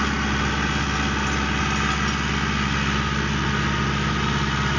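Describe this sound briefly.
Tractor engine running steadily at a constant speed.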